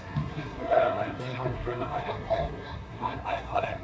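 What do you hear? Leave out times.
Indistinct men's voices talking and calling out around a football pitch, none of it clear speech.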